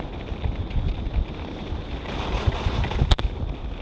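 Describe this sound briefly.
Wind rushing over the camera microphone of a skier descending at about 50 km/h, with skis hissing and scraping on hard-packed snow through the turns.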